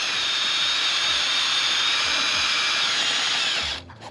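Cordless drill spinning a wire brush against the brake rotor's hub face to scrub off rust: a steady high whine with a scratchy hiss, cutting off suddenly near the end.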